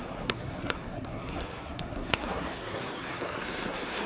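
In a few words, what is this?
lake waves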